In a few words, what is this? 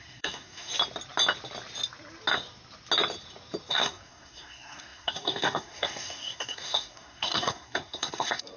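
clinking objects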